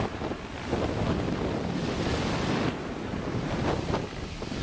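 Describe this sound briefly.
Small ocean waves breaking and washing on a sandy shore, with wind buffeting the microphone.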